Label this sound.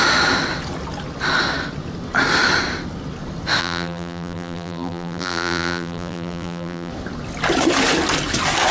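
swimmer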